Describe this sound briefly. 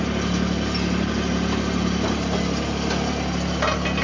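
A train passing close by: a loud, steady rumble and clatter of rail cars.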